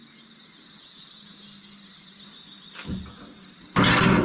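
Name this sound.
bird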